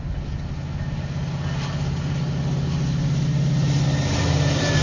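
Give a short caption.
Freight train passing.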